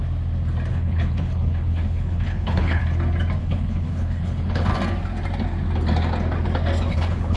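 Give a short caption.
Backhoe's engine running steadily at idle, a low even drone, with scattered clicks and clanks over it.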